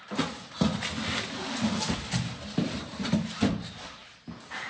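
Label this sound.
steering wheel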